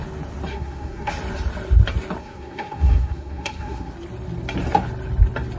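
Wooden spoon stirring chunks of meat in a stainless steel stockpot, with irregular knocks of the spoon against the pot over a faint sizzle of frying.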